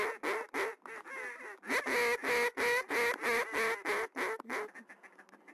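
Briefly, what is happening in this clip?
Duck call blown close by in long runs of rapid, evenly spaced quacks, several runs in a row with short pauses between them.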